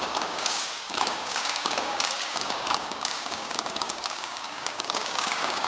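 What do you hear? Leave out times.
Children's step team stomping and stepping on a hard floor: many quick stomps and slaps overlapping, not quite in unison.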